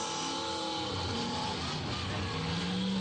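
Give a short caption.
Several demolition derby cars' engines revving up and down at once as they drive and ram each other on the dirt arena.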